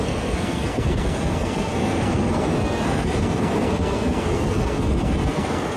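Wind buffeting the microphone as it is held out of a moving train's window: a heavy low rumble over the train's running noise. It sets in suddenly and eases near the end.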